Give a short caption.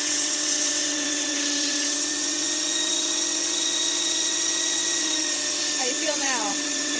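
Wet/dry shop vac running with a steady whine and rush of air while its hose nozzle is held to a child's nostril to suck out mucus.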